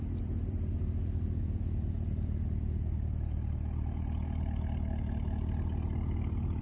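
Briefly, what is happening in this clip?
Supercharged V8 engines of a stock Corvette ZR1 and Shelby GT500 idling steadily through their exhausts.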